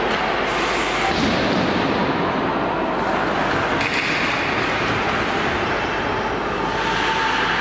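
Ice rink noise during hockey practice: a steady hiss of skates carving and scraping the ice, with a few faint knocks of sticks and pucks.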